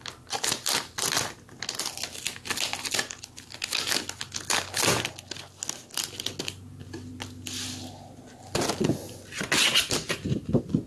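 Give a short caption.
Takeout food wrapping being crinkled and torn, in irregular bursts of rustling with short pauses.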